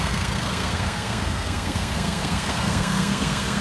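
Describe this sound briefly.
Scooter and car engines in slow city traffic, heard from a moving scooter: a continuous low running sound whose pitch rises and falls as the bikes pull away and slow.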